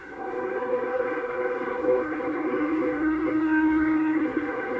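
Union Pacific locomotive's Nathan K5HL five-chime air horn sounding one long, steady chord that starts just after the beginning, heard through a computer's speaker from a webcam feed.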